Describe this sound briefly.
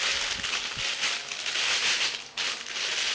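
Granular activated carbon being poured into a cut plastic bottle.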